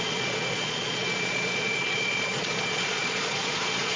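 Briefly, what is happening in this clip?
Steady machine hum.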